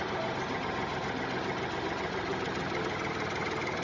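Steady engine-like running sound, like an idling motor, at an even level with no breaks.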